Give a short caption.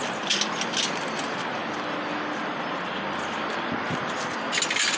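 Aluminium solar mounting rails being handled.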